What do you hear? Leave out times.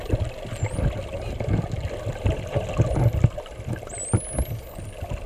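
Underwater sound of a pod of spinner dolphins whistling: many short, high-pitched rising whistles, one after another, over a louder uneven low rumble of water noise.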